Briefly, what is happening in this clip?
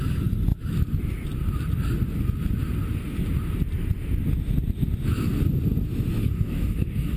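Wind rushing over the microphone of a paraglider pilot's camera in flight: a loud, steady low rumble that swells and dips.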